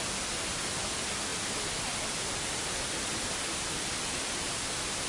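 Steady, even hiss like static, strongest in the high end, with no other sound standing out.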